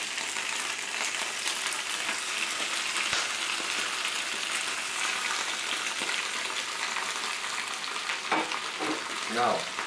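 Fresh spinach leaves sizzling and crackling steadily in hot oil and butter in a grill pan as handfuls of leaves are added.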